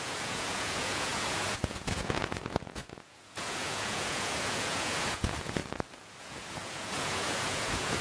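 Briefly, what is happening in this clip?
Radio static from an RTL-SDR receiver tuned to 124 MHz, with sharp crackles from lightning strikes (sferics). The hiss cuts out and comes back several times, swelling after each return.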